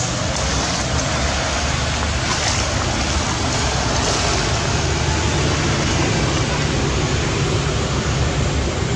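Steady outdoor background noise: an even hiss with a fluttering low rumble underneath, with no animal calls standing out.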